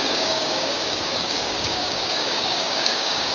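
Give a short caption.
Steady hiss of background noise with a few faint, scattered ticks and rustles.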